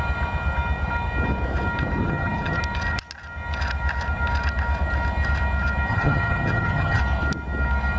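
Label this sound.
freight train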